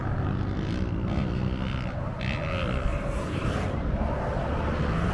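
Vehicle engines running steadily, their pitch gliding up and down now and then, over a low wind rumble on the microphone.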